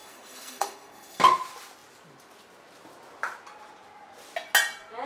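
Metal kitchenware clanking: about five separate knocks and clinks, the loudest about one and a half seconds in, ringing briefly.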